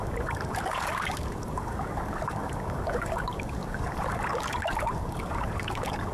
La Mailleraye-sur-Seine, France - High tide
Sounds of the Seine river, during the high tide. Water is flowing in the wrong way (going to Paris).